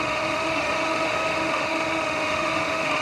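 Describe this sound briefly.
Metal lathe running steadily, turning a UHMW plastic rod without coolant.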